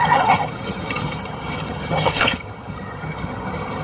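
A goat bleats briefly with a wavering call at the start. About two and a half seconds in comes one sharp clack, goats' horns knocking together as two goats spar head to head.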